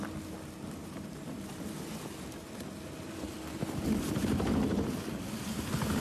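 Model 760 plastic film shredder running with a steady hum while it tears up plastic film in its hopper. About four seconds in, the sound grows louder and rougher as the cutters work through the film.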